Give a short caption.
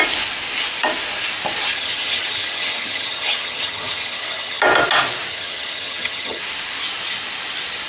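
Kitchen knife chopping boiled sausage into cubes on a plastic cutting board, each stroke a sharp tap.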